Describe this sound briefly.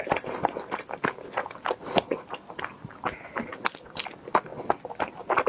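Bites and chewing of sticky green glutinous rice cakes (qingtuan), heard close up as a steady run of small mouth clicks and chewing sounds.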